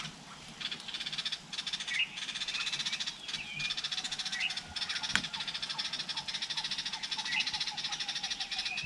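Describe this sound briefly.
Leaves rustling and a few sharp knocks as a greater coucal moves through the plant next to the camera. Scattered short bird chirps and a steady high hiss sound in the background.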